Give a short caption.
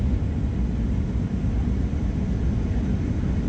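Steady low roar of a Boeing 737-800's CFM56 engines and rushing air, heard inside the passenger cabin as the jet descends on approach.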